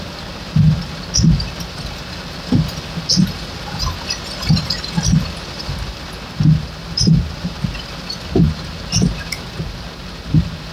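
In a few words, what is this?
windshield wiper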